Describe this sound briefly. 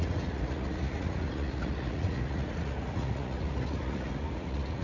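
Freight train of tank cars rolling past close by: the steady noise of steel wheels on rail, with faint scattered clicks.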